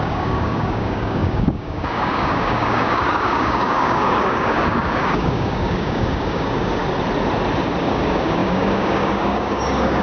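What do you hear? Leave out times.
Bus engines pulling away and accelerating, their pitch rising and falling, over steady road traffic noise.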